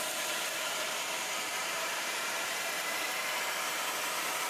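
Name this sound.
CNC router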